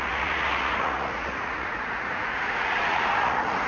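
Distant vehicle noise outdoors: a steady rushing hum with a low rumble, swelling slightly about a second in and again near the end.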